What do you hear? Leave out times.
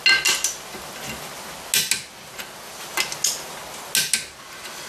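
Hand torque wrench clicking on the brake rotor-to-hub bolts of a Ford Festiva front hub, set to about 33 inch-pounds, as the bolts are checked in a circle. About a dozen sharp metallic clicks come at irregular intervals, some alone and some in quick pairs or threes.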